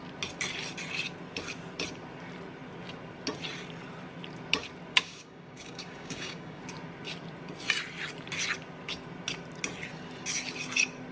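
Metal spoon stirring and scraping thick cauliflower and cheese sauce around a stainless steel skillet, with a few sharp clinks of the spoon against the pan, over a steady low hum.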